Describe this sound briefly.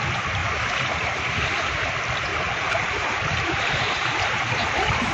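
Steady rush of a fast-flowing river's current, heard from a raft on the water.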